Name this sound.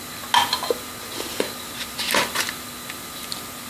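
kitchen utensils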